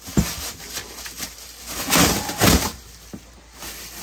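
Sheet-metal furnace stove pipe being handled and worked loose: a short knock, then two loud rattling knocks about half a second apart a couple of seconds in.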